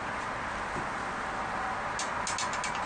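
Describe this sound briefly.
Light, sharp clicks or taps of small hard objects.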